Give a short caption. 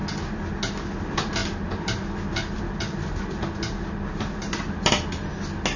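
Long serrated cake knife scraping the browned crust off a round sponge cake.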